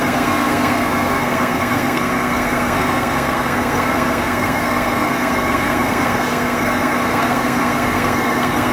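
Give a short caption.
Front-loading washing machine running with its drum turning: a steady motor hum with a few constant tones over a dense mechanical whir.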